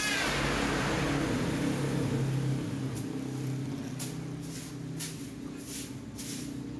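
An electric hand planer is switched off, its motor whine falling in pitch and dying away over about a second, while a low hum carries on underneath. From about two and a half seconds in, a hand sweeps wood shavings across the planed slab in a run of quick swishes, one or two a second.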